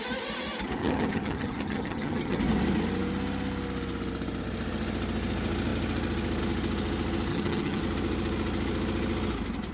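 John Deere 318 garden tractor's air-cooled two-cylinder Onan engine started on the key and catching at once, revving up briefly, then settling into a steady idle, freshly tuned and starting easily. It is switched off near the end and runs down.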